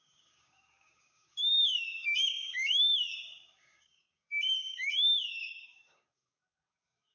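Oriental magpie-robin (kacer) singing. Soft twittering gives way about one and a half seconds in to two loud phrases of clear whistled notes, each note sliding up and then down.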